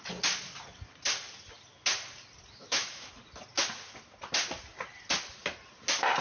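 Dried bean plants being threshed by beating: steady blows of a stick on a pile of dry stalks and pods, one loud swishing stroke about every 0.8 seconds, with a few lighter strokes in between.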